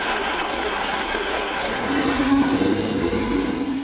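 Small electric motor blowing air with a loud, steady rush; a steady hum joins about halfway through.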